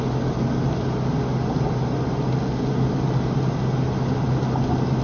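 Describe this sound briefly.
A car being driven along a road: a steady drone of engine and tyre noise, with a strong low hum throughout.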